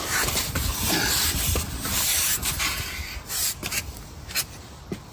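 Scraping and rubbing of a person's body and clothing on a concrete floor as he slides out from under a car, with a few sharp clicks near the end.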